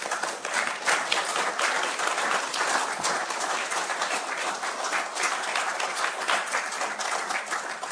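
An audience applauding: many people clapping at once, starting suddenly and thinning out near the end.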